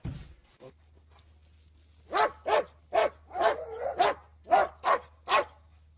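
A dog barking repeatedly: a rapid run of about ten short, sharp barks, roughly two a second, starting about two seconds in, over a low steady hum.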